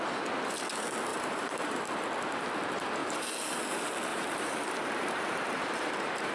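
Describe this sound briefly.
Small open wood campfire crackling, with a few sharp pops.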